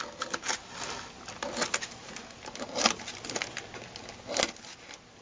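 Scissors snipping relief cuts into thin laminating film at the edge of a foam tail surface: a run of short, crisp snips at an uneven pace.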